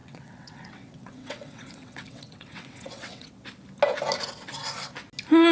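Wooden chopsticks and a wooden spoon clicking and scraping against the pan of an electric skillet as the last spaghetti is gathered up, with a louder scrape about four seconds in. A short vocal sound comes from the eater near the end.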